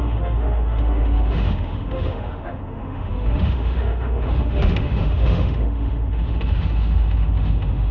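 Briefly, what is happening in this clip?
Minibus heard from inside the cabin while moving: a steady low engine and road rumble as the bus slows down.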